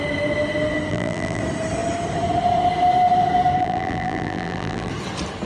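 Class 377 Electrostar electric multiple unit pulling away from the platform, its traction motor whine rising slowly in pitch as it accelerates, over a steady high tone and wheel rumble. The sound fades and cuts off near the end.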